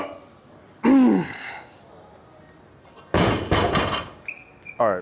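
A man's two short strained grunts during a barbell deadlift. About three and a half seconds in, the loaded barbell is set down on the lifting platform with a thud and a clatter of plates, followed by another brief grunt.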